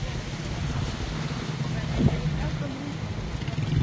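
A car's engine and tyres giving a steady low rumble as it moves slowly, with faint, indistinct voices mixed in.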